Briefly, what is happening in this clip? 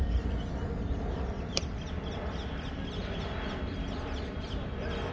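Birds chirping over and over above a steady low rumble.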